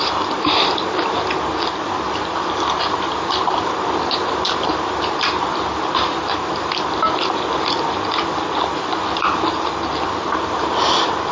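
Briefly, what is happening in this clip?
A person chewing mouthfuls of fried noodles (mie goreng), with many small wet clicks and smacks of the mouth.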